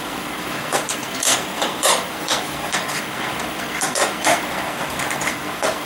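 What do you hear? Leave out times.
Plastic case of an Orpat table clock being handled and pressed together: irregular sharp clicks and taps as the back cover is fitted onto the front cover.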